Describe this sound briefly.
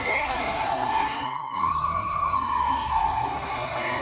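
Fire truck siren on a slow wail.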